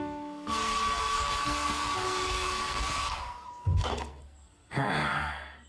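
A steady electric motor whir, like a small household appliance, runs for under three seconds and then winds down. A sharp thunk follows, then a short hissing whoosh.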